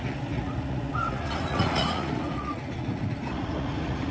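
Skip truck's engine running while its hydraulic loader crane works, with a clatter of debris about two seconds in and a couple of short high beeps.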